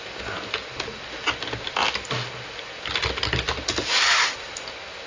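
Typing on a computer keyboard: a scattered run of key clicks as a short terminal command is entered, with a brief hiss a little after four seconds in.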